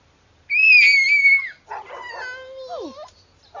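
A young girl's loud, high-pitched scream lasting about a second, followed by shaky, wavering crying that slides down in pitch: she is terrified.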